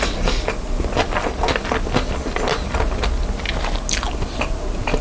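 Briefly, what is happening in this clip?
Close-miked chewing of a hand-fed mouthful of fried tilapia and rice, with wet mouth sounds and many crisp crunches.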